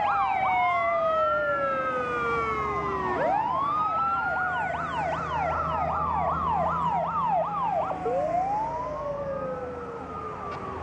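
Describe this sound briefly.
Several fire engine sirens sounding at once as a column of fire trucks drives past. Long rising and falling wails overlap.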